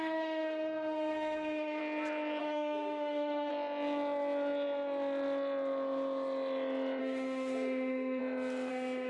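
Ski-racing boat's engine running flat out, a loud, steady high-pitched note whose pitch sinks slowly as the boat runs on.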